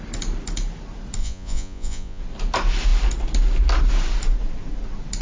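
Irregular light clicks and taps of a computer keyboard and mouse as software is operated.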